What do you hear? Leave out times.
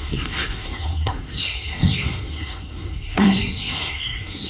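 Dried fenugreek leaves (kasuri methi) rustling and crackling as they are tipped from a steel bowl into a plastic tub, with a couple of sharp knocks.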